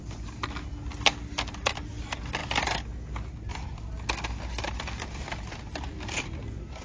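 Plastic blister-pack toy car cards clicking and clattering against each other and the metal peg hooks as a hand flips through them: irregular sharp clicks, the loudest about a second in, over a steady low background hum.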